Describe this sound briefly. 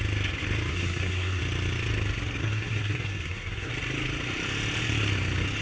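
Honda ATV's single-cylinder four-stroke engine running at a steady pace while riding, the note rising and falling only a little.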